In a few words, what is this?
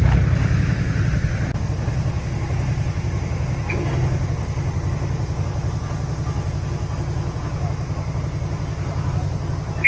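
bulbul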